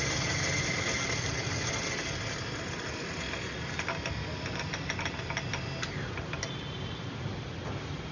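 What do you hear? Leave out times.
Electric coffee grinder grinding a cupping sample of beans.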